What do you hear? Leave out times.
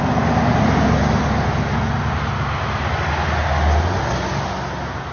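Car engine humming with road noise.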